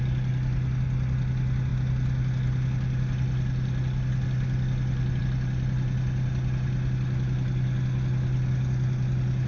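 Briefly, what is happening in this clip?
P-51D Mustang's Packard Merlin V-12 engine running steadily at low power while taxiing, heard from inside the cockpit.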